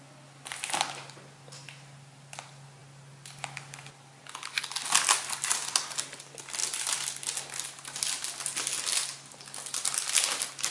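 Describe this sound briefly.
Paper mailing envelope and plastic shrink-wrap rustling and crinkling in the hands as a parcel is opened, in irregular bursts.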